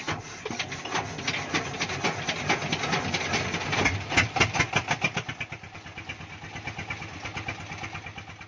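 Small wooden fishing boat's inboard engine starting and running with a steady knocking beat. The beat quickens and grows louder about four seconds in, then settles to a slower, quieter idle.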